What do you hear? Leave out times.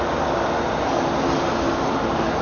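Steady city traffic noise.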